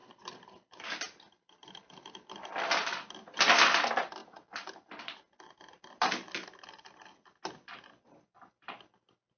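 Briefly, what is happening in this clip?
Hand screwdriver turning the mounting screws through the metal strap of a motion-sensor light switch into the electrical box.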